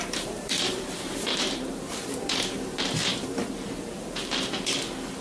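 Shiny satin tablecloth rustling and swishing as it is handled and laid flat by hand, in several short swishes. A sharp click at the very start and a louder one about half a second in are the loudest sounds.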